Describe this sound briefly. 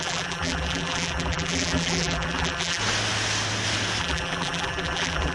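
Wind and water noise out on the water.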